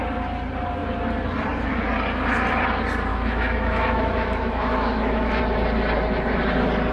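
Yellow MMT trauma helicopter in flight, its turbine and rotor noise steady and growing slightly louder.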